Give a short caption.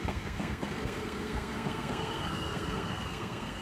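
Class 450 Desiro electric multiple unit passing close by, its wheels clicking over the rail joints under a steady running rumble.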